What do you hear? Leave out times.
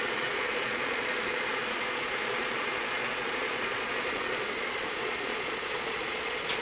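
Old turret lathe running under power from a 2 horsepower Brook electric motor through a pulley and idler drive: a steady machine hum and whine.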